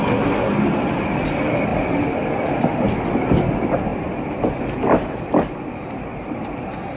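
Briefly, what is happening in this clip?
A tram running along the rails close by, its rumble fading as it pulls away down the track.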